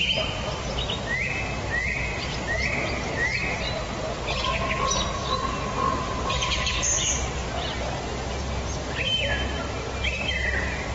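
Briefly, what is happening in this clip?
Evening birdsong: several songbirds singing short, repeated whistled phrases one after another, over a faint steady background hum.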